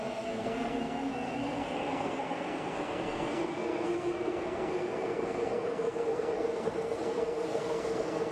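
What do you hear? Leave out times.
Tokyu 5050 series electric train pulling away from an underground station.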